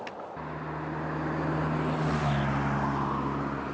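Highway traffic passing: a car's tyre hiss swells and peaks about two seconds in over a steady low engine hum, with the road noise building toward the end.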